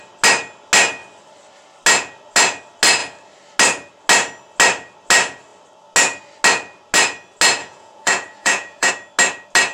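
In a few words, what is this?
hammer on anvil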